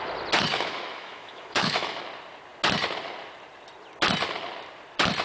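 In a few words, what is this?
shotgun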